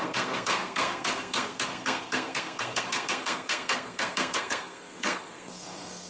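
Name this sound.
hammer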